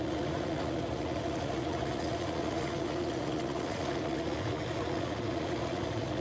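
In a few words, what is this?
electric boat motor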